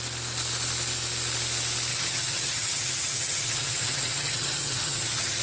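Grizzly belt grinder running with a steady motor hum while a steel broadhead blade is ground on the abrasive belt, a hissing grind that throws sparks. The hiss grows brighter twice, about one and a half seconds in and near the end, as the blade is drawn across.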